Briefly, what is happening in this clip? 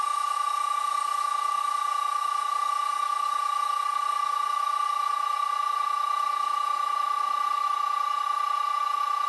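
Loud, steady high-pitched whine with a stack of overtones from an old Allen-Bradley VFD driving the electric motor of a vintage Karger lathe at 60 Hz. The lathe is taking a facing pass on a test piece.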